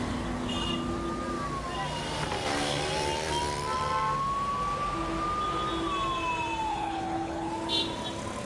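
A siren wailing slowly up and down, twice over, each rise slow and each fall quicker, over steady street traffic with a few short horn honks.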